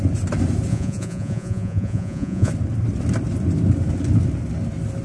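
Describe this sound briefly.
Car engine running as it drives slowly over a rough dirt track, heard from inside the cabin, with frequent knocks and rattles from the bumpy ground.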